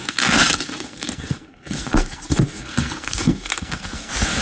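A cardboard shipping box being opened by hand. There is a loud scrape of the taped flap lifting at the start, then crinkling cardboard flaps being folded back with a few dull knocks against the box.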